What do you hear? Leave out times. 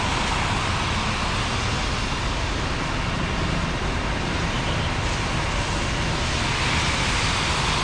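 Steady rumble of fire engines running their pumps at a working fire, mixed with the hiss of water jets.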